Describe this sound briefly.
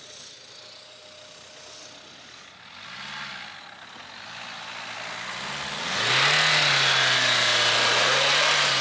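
Dacia Duster 2021 facelift 4x4's engine revving up and down under load as it climbs a steep grass slope off-road, with quieter lulls between.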